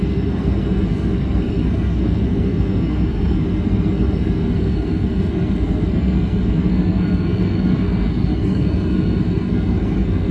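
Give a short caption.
Airliner cabin noise on final approach: a steady, deep rush of jet engines and airflow heard from inside the passenger cabin, with a faint high whine that shifts slightly in pitch.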